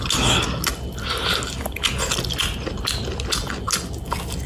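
Close-up chewing of pork ribs on the bone, with a handful of sharp crunches and clicks spread through the chewing.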